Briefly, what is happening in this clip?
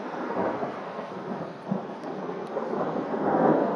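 Thunderstorm.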